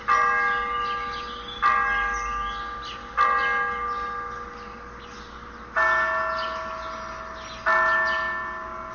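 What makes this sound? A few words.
church bell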